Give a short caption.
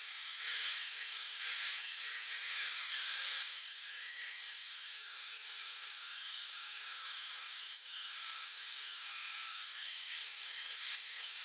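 Electric angle grinder cutting and grinding coil-spring steel. The motor's pitch dips and rises again and again as the disc bites into the metal and eases off, over a steady hiss of grinding.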